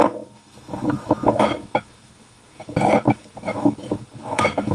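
A sharp light knock at the start as the flour bowl meets the rim of the glass mixing bowl. Then a bare hand mixing flour into wet yeast dough in the glass bowl, in soft, uneven bursts of rubbing and squelching with small knocks against the glass.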